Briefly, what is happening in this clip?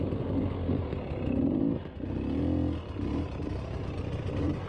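Dirt bike engine revving in short throttle bursts, its pitch rising and falling again and again, as the bike crawls up a rocky trail.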